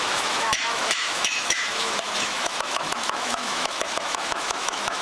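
A rapid run of sharp knocks, several a second, starting about half a second in, over a steady hiss.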